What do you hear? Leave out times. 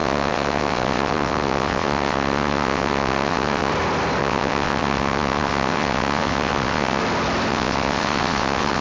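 Speeco 212cc single-cylinder Honda-clone engine running steadily on a test drive, its speed drifting up and down slightly.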